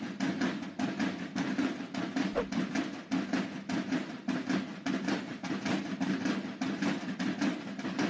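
Drums beating a fast, steady rhythm of about five strokes a second, fading out near the end.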